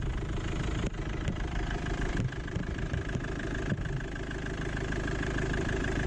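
Fiat Ducato 2.5 litre diesel engine idling steadily, heard close up in the engine bay, just restarted after a fuel filter change and running without leaks at the new filter. A few short knocks stand out over it.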